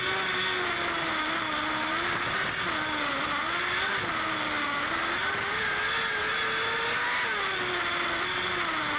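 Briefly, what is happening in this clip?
Micro sprint race car's engine heard from on board, loud and constant.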